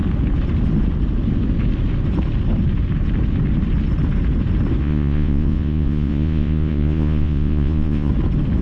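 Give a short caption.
Steady wind rumble on the microphone of a moving mountain bike, with a fainter hiss of tyres and air above it.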